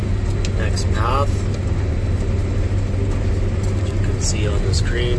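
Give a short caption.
Combine harvester running, heard from inside its cab as a steady low drone.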